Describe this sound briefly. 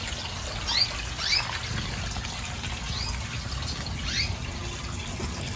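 Small aviary birds, canaries and finches, chirping in many short, quick calls over the steady trickle of water running down a small rock waterfall into a pond.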